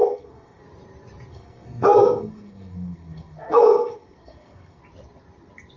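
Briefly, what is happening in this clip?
Dog barking in a shelter kennel pod: about six barks in uneven bursts.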